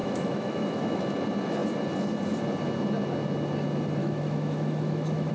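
Boeing 737-800's CFM56 jet engines running steadily at low power, heard inside the cabin as the airliner taxis, with a thin high whine over the rush. A low steady hum joins about two and a half seconds in.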